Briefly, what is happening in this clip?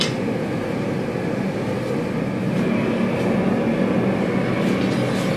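Propane gas forge burner running with a steady rushing noise, with a few scattered metallic clinks of tongs and steel.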